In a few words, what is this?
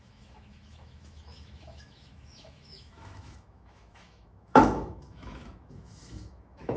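firewood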